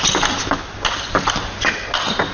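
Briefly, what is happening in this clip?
Table tennis rally.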